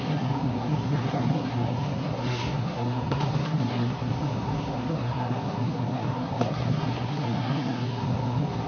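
Steady low room hum, with a few faint soft rustles as a fabric liner is handled and stitched by hand with needle and thread.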